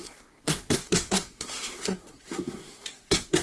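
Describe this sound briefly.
A cardboard case being opened and the card boxes inside handled, with light scraping and rustling of cardboard.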